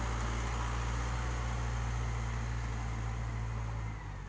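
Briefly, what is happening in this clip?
Case 580 Super K backhoe loader's diesel engine running.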